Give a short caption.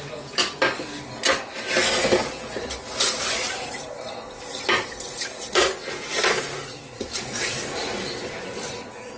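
Clinks, knocks and scrapes of aquarium gravel and a brush against a glass fish tank sitting in a stainless steel sink: sharp knocks at irregular intervals with softer scraping in between.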